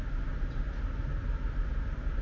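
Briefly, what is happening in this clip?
Steady low background hum with a few scattered knocks and clicks.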